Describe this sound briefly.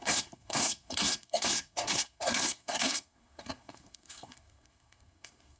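Metal clinking and rattling from a pot hanging on a tripod chain as it is handled.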